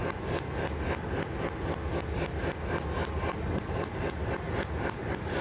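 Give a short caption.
A heavy cleaver chopping raw chicken into mince on a wooden log chopping block, each blow a sharp knock of steel through meat into wood.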